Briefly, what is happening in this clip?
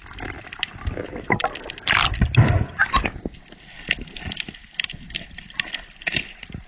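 Underwater water noise.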